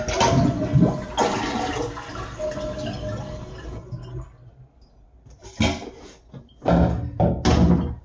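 Toilet with a Kohler canister flush valve being flushed: water rushes out of the tank for about four seconds and then stops. Several sharp knocks follow near the end.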